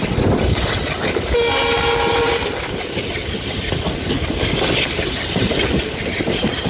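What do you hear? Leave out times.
A train's wheels clatter and rattle over the rails as it runs along, heard from aboard.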